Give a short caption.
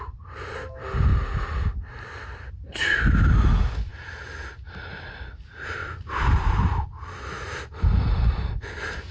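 A person's breathy mouth noises.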